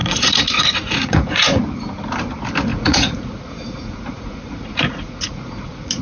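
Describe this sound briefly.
Screwdriver turning screws in the chassis of an Aiwa AD-3150 cassette deck.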